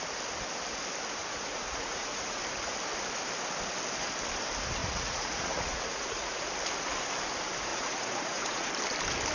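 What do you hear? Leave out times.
Shallow river rapids rushing and splashing over rocks, heard close to the water surface as a steady roar.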